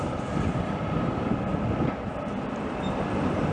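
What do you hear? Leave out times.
Oslo tram running past at close range on street track: a steady rumble of steel wheels on the rails.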